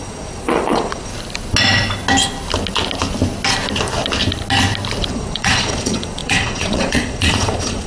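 Metal potato masher working through potato, egg yolk and milk in a glass bowl: irregular knocks and clinks of metal on glass with soft squishing, one sharp knock about two seconds in and a denser clatter near the end.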